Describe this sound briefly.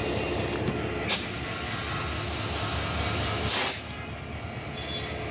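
US-built EMD diesel-electric locomotive's engine running with a steady low rumble.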